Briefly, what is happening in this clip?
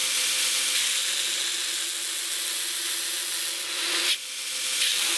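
Belt grinder running with a steady hum while a small Damascus steel handle fitting is ground against the belt by hand.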